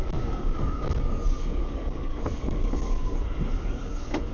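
R179 subway car running through a tunnel, heard from inside the car: a heavy rumble of wheels on rail with a few sharp clicks over rail joints and a thin whine slowly falling in pitch.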